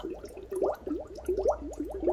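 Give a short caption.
Dry ice bubbling in the water of a toilet bowl as it turns to gas: a steady, fast, irregular stream of small popping bubbles.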